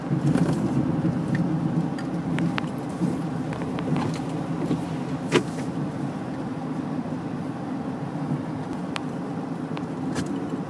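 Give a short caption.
Truck engine running steadily, heard from inside the cab, with scattered sharp clicks.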